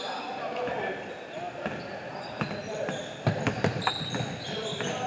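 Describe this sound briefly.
Basketball game sounds in an echoing gym: the ball bouncing on the hardwood court, with voices of players and spectators calling out. A few short high sneaker squeaks come in the later part.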